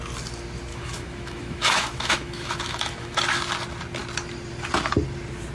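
Cardboard fry box and paper food packaging handled while eating: scattered short crinkles and clicks, the loudest a brief rustle about one and a half seconds in and a pair of clicks near the end, over a faint steady hum.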